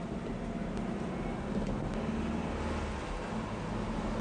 We do it every day until it seems we can do it in our sleep. Yet propelling 3,200 lbs of steel down the road at 60 mph is hardly something you'd want the people around you to be doing in their sleep.
Of all the soundscapes I've made, this one is a bit of a cheat. I found that a single commute on an average day is very, very boring (and thank goodness for that). The vast majority of cars on the road today are remarkably quiet and nondescript. It is the rare dumptruck or Harley that is even distinguishable, and they're usually hurtling past you in the next lane rather than waiting patiently to be recorded. So this soundscape was assembled from several trips, with windows up and windows down, on the highways and byways, morning and evening commutes. Several hours of raw tape was edited down to just 27 minutes of "highlights."
And I still didn't capture a single good crash.
Major elements:
* Getting into my truck (Mazda B-2200, 1989, red)
* Opening the garage door
13 September 1999, ~07:00